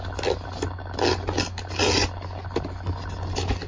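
Paper envelope being torn open by hand: crinkling and rustling paper with two louder rips, about a second and about two seconds in, over a steady low hum.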